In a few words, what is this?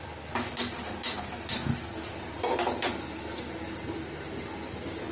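gas stove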